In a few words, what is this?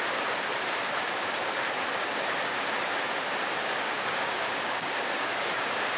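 background noise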